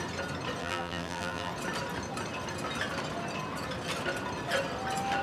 marseille harbour - a special transportation machine unloading a ship sideways
Marseille, France